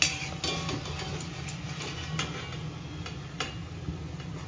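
Samosas deep-frying in hot oil as they are lifted out: scattered sharp crackles and light clicks of a metal utensil over a steady low hum.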